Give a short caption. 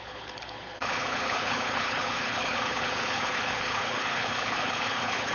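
Heavy diesel engine running steadily.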